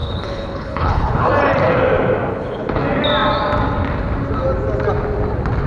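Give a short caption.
Echoing indoor volleyball play on a wooden gym floor.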